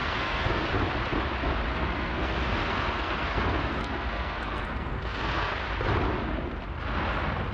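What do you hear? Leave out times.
Dense fireworks barrage launched from the Taipei 101 skyscraper: a continuous rumble of many overlapping bursts.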